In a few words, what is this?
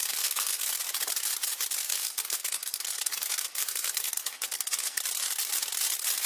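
firework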